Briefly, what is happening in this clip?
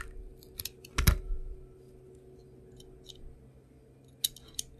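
Snap-off utility knife blade cutting through a bar of green painted soap: sharp, crisp cracks as pieces break away.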